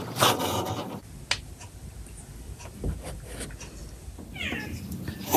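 A near-quiet room with a few soft taps and rustles as the needle, thread and fabric are handled. About four and a half seconds in there is a faint, short, rising animal cry.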